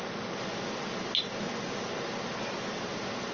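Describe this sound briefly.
SE International Inspector EXP Geiger counter with a pancake probe clicking at normal background radiation: about six sharp single clicks at irregular intervals, one of them faint, over a low steady hiss.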